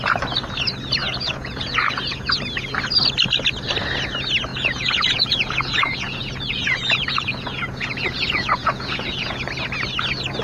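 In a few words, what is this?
chicken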